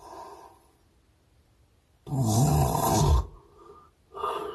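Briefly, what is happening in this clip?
A man snoring in his sleep, picked up by a phone's microphone inside a truck.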